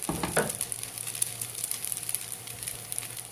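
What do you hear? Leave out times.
Methi paratha frying in oil on a flat nonstick pan, a steady high sizzle, with a few sharp knocks as the bread and pan are handled.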